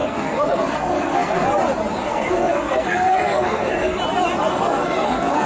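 A large crowd's voices: many people calling out and talking at once in a steady, overlapping din.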